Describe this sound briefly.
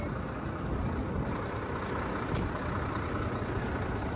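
Volvo semi truck's diesel engine idling steadily soon after a cold start, having sat 50 days in deep cold.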